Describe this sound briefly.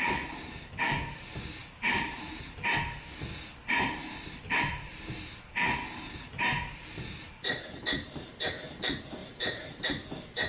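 Stuart 5A model steam engine running slowly.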